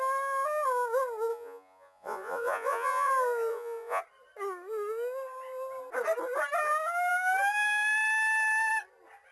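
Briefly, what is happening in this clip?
Coyote howling: a string of long, wavering howls that rise and fall in pitch.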